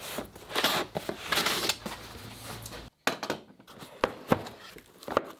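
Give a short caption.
Handling noise: shuffling and rustling.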